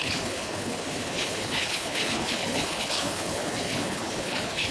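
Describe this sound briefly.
Fine-toothed comb scraping over the scalp through flaky, dandruff-laden hair: faint, irregular short scratches, a dozen or so.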